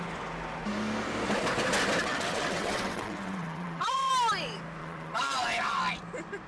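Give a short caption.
Turbocharged BMW E46 engine heard from inside the cabin, accelerating hard through the gears.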